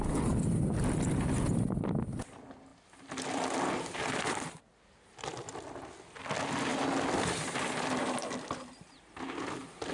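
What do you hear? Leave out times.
Atherton AM200 mountain bike ridden fast down a loose gravel trail: tyres rolling and crunching on the dirt while the frame and chain rattle over the rough surface, with wind buffeting the chest-mounted camera's microphone.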